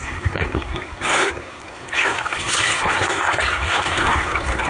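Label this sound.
pig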